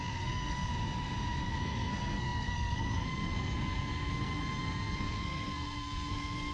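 GEPRC Cinelog 35 cinewhoop's brushless motors and ducted props whining steadily in flight, the pitch creeping slowly upward, with a lower hum joining near the end. Wind rumble on the onboard GoPro microphone runs underneath.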